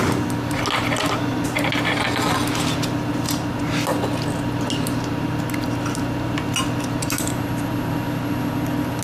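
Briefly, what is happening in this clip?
Scattered small clicks, taps and light clatter of needle-nose pliers and a third-hand clamp against a small circuit board, as a desoldered mouse microswitch is rocked loose.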